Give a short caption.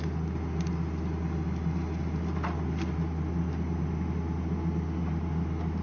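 Valtra 8050 forestry tractor's SISU 620DS 6.6-litre diesel running steadily as it powers the loading crane. Sharp knocks and cracks of logs and branches being gripped and handled sound here and there, about a dozen times.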